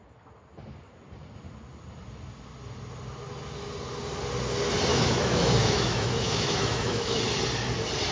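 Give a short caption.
Passenger train passing at speed.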